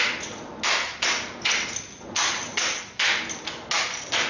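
Drill rifle being spun and caught at speed, with sharp slaps of hands on the rifle about twice a second, each with a short echo.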